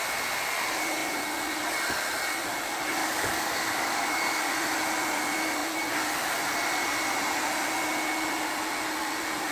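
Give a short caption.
2-in-1 Ola hot air brush (hair dryer brush) running steadily, its fan blowing with a steady hum and a faint high whine as it is worked through hair.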